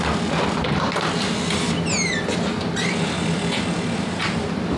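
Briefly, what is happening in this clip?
A door being opened and shut.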